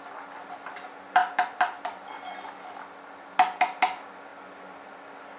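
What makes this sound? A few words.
ladle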